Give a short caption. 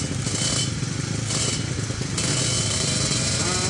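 Two-stroke Kawasaki Ninja engine in a drag bike being revved on the throttle.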